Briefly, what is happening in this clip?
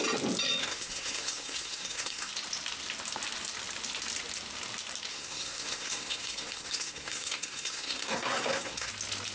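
Cubes of atsuage (thick deep-fried tofu) sizzling steadily in hot oil in a frying pan.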